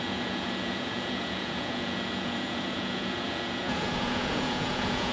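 Steady drone of aircraft machinery with several held whining tones; about four seconds in the set of tones changes.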